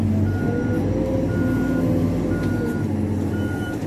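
Backup alarm of a CAT backhoe loader beeping four times, about once a second, as the machine reverses, over its diesel engine running steadily, heard from inside the cab.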